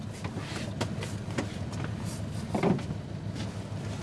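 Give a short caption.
A sailing yacht's inboard diesel engine running steadily, left in gear-free charging duty while under sail, with a few light knocks and clicks from line handling in the cockpit.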